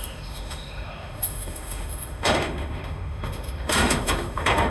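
Keys jangling and a key being worked into the lock of a sheet-metal clothing-donation container's door, with short metallic rattles about two and a half seconds in and again near the end.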